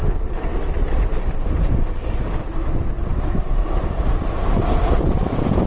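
Wind buffeting a shirt-pocket microphone while riding an electric bike, a low, uneven rumble that rises and falls in gusts.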